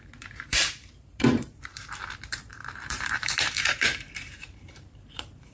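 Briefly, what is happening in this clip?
Thin clear plastic blister packaging being torn open and crumpled by hand: irregular crinkling and crackling, broken by sharp snaps and clicks.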